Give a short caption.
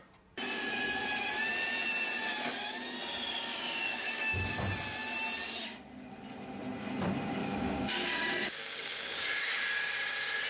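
Belt grinder sanding a wooden scabbard strip.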